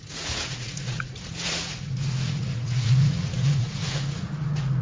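Clear plastic bag crinkling and rustling in repeated handfuls as it is pulled off a sheet-metal fender skirt, over a steady low hum.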